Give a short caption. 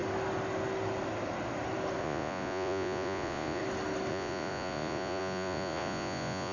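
SNCF TGV Duplex high-speed electric train running slowly out along a covered station platform.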